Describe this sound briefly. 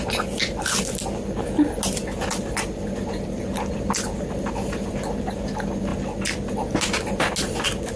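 Close-up eating sounds: biting and chewing waffle-iron-crisped halloumi and eggplant, with irregular crunches and wet mouth clicks. A steady low hum runs underneath.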